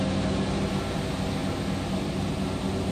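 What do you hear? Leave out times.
An even rushing noise while moving across the field.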